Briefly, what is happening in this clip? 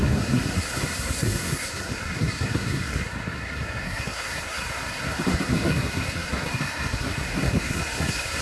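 Small electric motors of a toy RC excavator whining faintly as it digs and lifts its boom and bucket, under a loud, uneven low rumble of wind buffeting the microphone.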